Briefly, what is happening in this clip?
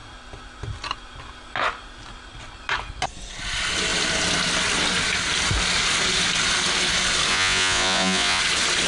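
Kitchen tap water running into a plastic colander of red beans in a stainless steel sink, rinsing them.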